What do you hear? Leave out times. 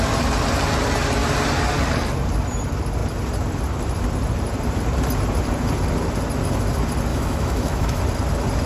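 1977 Jeep CJ5's AMC 258 inline-six pulling away and accelerating, heard from inside the cab.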